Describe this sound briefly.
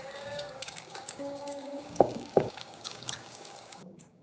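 Water runs from a bathroom mixer tap into the sink while hands are rubbed and rinsed under the stream.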